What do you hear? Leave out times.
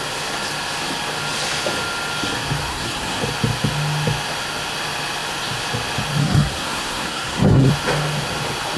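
8mm cine projector running, a steady whirring of motor and fan.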